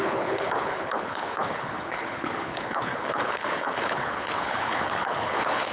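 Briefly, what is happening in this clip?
Table tennis balls struck by bats and bouncing on the table in quick multi-ball practice.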